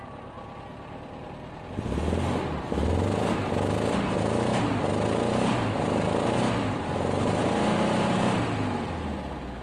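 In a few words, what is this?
van engine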